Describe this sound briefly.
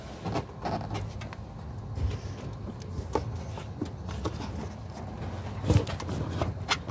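Scattered clicks, scrapes and rustles of fingers handling the black plastic wiring connector of an exhaust temperature sensor and the hoses around it.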